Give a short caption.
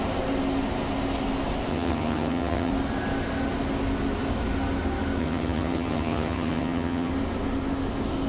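Pune Metro train heard from inside the coach while running at speed on elevated track: a steady rolling rumble with a steady low hum underneath.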